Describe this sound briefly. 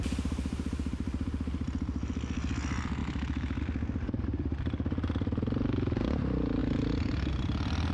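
Yamaha Raptor 700R quad's single-cylinder engine running hard as it is ridden, loud and steady.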